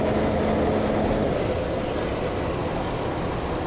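Scania G380 truck's diesel engine running under way, heard inside the cab as a steady rumble. A steady hum in the engine note stops about one and a half seconds in, and the sound eases slightly.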